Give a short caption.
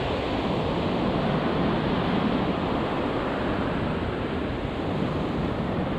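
Ocean surf breaking and washing up a pebble beach, the wash swelling and easing continuously, with wind on the microphone.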